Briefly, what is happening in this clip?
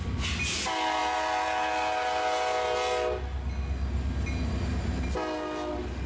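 Air horn of a KCS SD70MAC diesel locomotive sounding a long, long, short, long pattern, the grade-crossing signal, as the lead units pass close by with the low rumble of their diesel engines.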